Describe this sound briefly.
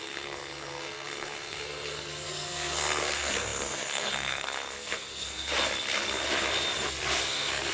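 Electric Mikado Logo 600 SE radio-controlled helicopter flying aerobatics: the rotor blades buzz and the motor gives a high whine. Its pitch slides down and up several times as it passes and changes manoeuvre.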